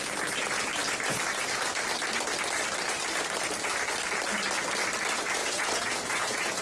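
A small audience applauding, many hands clapping steadily together.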